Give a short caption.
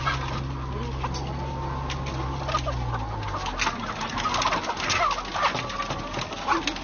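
Laying hens clucking and calling in distress as they are forced into the low drawers of a broiler transport container, amid sharp knocks and clatter from the drawers and crates.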